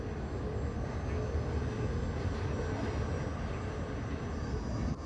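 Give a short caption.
Steady low rumble of city traffic.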